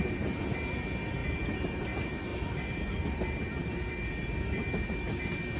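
A train rolling past: a steady, loud rumble of wheels on rail, with a faint steady high ring above it.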